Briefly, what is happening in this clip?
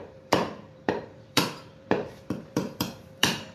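Heavy meat cleaver chopping through a mutton foreleg, bone and meat, onto a round wooden log block.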